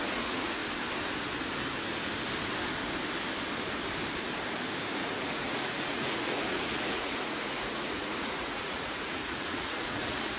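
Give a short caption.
Steady rush of ocean surf breaking and washing over rocky ledges.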